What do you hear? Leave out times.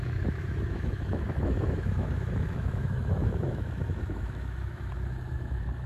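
Triumph Street Triple 765 RS's 765 cc inline-three engine idling steadily, with a few light knocks.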